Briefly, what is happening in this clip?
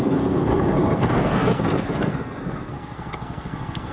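Motorized railcart's small engine running steadily under load, with a few scattered knocks.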